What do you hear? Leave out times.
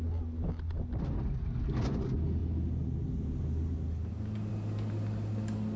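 Skyrail cableway gondola and its machinery: a steady low mechanical hum.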